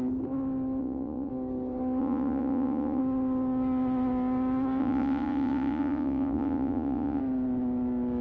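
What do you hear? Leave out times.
Suzuki GSX-R1000R inline-four engine pulling at high revs under way.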